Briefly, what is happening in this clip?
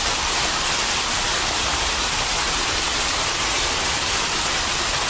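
Steady rushing water noise: an even hiss that does not swell or break over the whole stretch.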